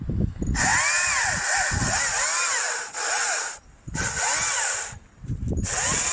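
Stihl MSA 200 C battery chainsaw cutting firewood logs, running in three bursts with short breaks between them. Its high motor whine rises and falls again and again while the chain rasps steadily.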